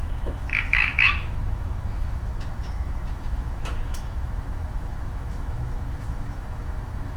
Soundscapes > Nature
Pacific Chorus Frog Call
The call of a Pacific Tree Frog aka Pacific Chorus Frog, in my backyard in Olympia, WA. Background sounds include a different frog, chimes, birds, and other neighborhood sounds. Recorded with Zoom F3 and SO.1 omni mics.